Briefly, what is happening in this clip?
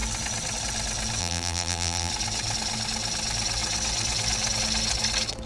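Wood lathe spinning a birch bowl blank, its motor humming steadily, while a turning tool cuts into the wood with a dense hissing scrape.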